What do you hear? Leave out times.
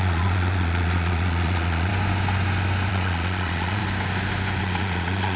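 Heavy-equipment diesel engine running steadily at a constant speed.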